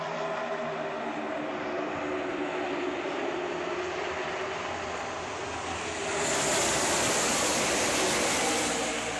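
A field of NASCAR Sprint Cup stock cars racing, their V8 engines droning steadily around the track. About six and a half seconds in, the pack passes close by and swells to the loudest point for a couple of seconds, then fades away.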